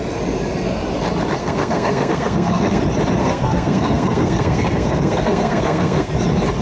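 Handheld butane kitchen torch blowing a steady, hissing flame, louder from about one and a half to two and a half seconds in. One sharp click comes just after the start.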